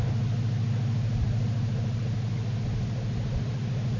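WDP4D diesel locomotive's EMD two-stroke engine running with a steady low drone.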